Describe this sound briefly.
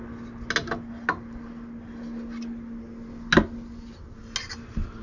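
Sharp clicks and taps of hard plastic bike-rack parts being handled, a few scattered through.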